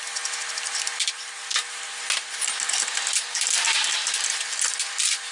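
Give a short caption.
Sped-up sound of hand work on a plastic-bodied chainsaw: frequent sharp clicks, knocks and scrapes of parts and tools handled on a wooden bench as covers, bar and chain come off. A faint steady hum runs underneath.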